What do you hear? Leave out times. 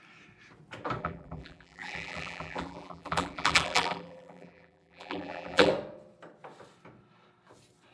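Metal parts of a Cub Cadet 154 Lo-Boy garden tractor's clutch and drive being handled and fitted by hand: irregular clanks, knocks and scraping, with pauses between.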